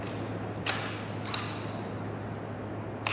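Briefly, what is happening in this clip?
Color guard riflemen handling their drill rifles in the manual of arms.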